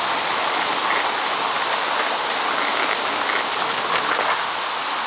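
Skateboard wheels rolling on a paved path, a steady rushing noise, with a few faint clicks near the end.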